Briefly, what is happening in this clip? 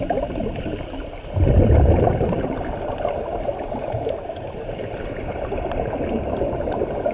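Scuba regulator exhaust heard underwater.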